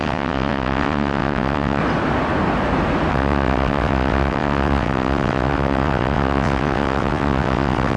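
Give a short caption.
Steady, even vehicle rumble with no distinct wheel clatter.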